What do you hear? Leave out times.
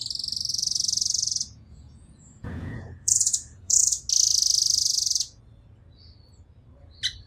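Blue nuthatch calling.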